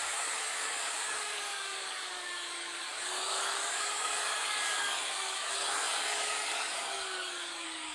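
Harbor Freight die grinder with a Saburrtooth flame-shaped burr running and grinding into wood, boring a pupil hole in a carved owl's eye. Its motor tone slides down as it spins down over the last few seconds.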